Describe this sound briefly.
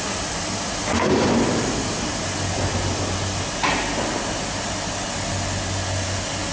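Pillow vacuum packing and pressing machine cycling: four sharp clunks over the stretch, the third one weaker.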